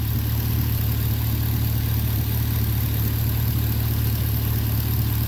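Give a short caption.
Chevrolet Caprice PPV's L77 6.0-litre V8 idling steadily, heard from the open engine bay. It is running on thick 10W-60 oil with the AFM cylinder deactivation disabled, a stopgap for a failing roller lifter that chirps.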